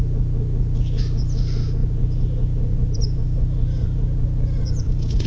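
Black grouse cocks lekking: a continuous low bubbling chorus, with short hissing calls breaking over it about half a second in and again near the end.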